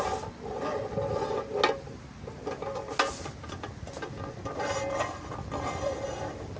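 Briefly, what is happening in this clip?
Packing foam and cardboard rustling and scraping, with knocks and clicks as the white stand legs are handled.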